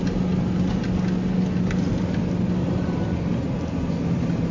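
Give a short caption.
Steady low engine drone with a held hum, level throughout.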